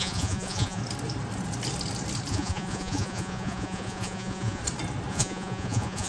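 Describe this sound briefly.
An egg frying in oil in a cast iron mini wok.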